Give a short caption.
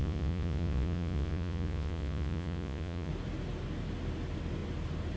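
Cabin sound of a 2016 New Flyer XDE60 articulated diesel-electric hybrid bus running.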